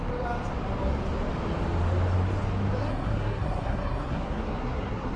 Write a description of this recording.
fire fighters parking their truck, directing it into garage, checking lights, horn, etc.